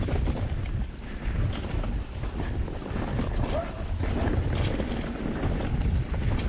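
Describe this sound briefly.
Mountain bike descending a rough enduro trail: tyres rumbling over dirt and stones, with the bike rattling and clattering in quick irregular knocks, and wind buffeting the microphone.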